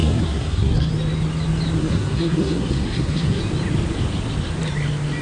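Outdoor ambience: small birds chirping and twittering over a low rumble, with a faint steady low hum that comes and goes.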